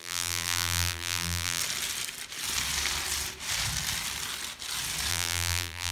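Paint roller loaded with wall paint rolling back and forth over a wall: an even hiss in strokes of about a second each, about six in all.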